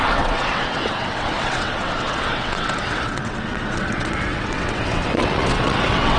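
Jet engines of a Boeing C-17A Globemaster III, its four turbofans running steadily at taxi power, with a faint whine over the noise.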